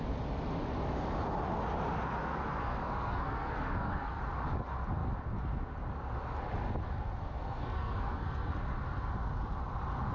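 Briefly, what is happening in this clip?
Steady wind rumble on the microphone of a moving bicycle, with road and tyre hiss that swells and fades several times.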